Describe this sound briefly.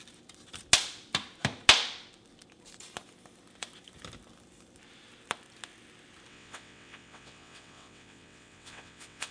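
Coarse sea salt heated in a foil-lined pan, ticking and popping as raw shrimp are laid onto it: irregular sharp clicks throughout, a few much louder cracks, over a faint sizzle.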